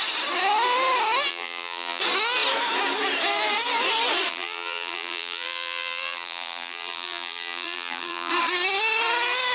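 Several radio-controlled off-road buggies racing, their motors whining at once, each pitch rising and falling as they accelerate and brake around the track.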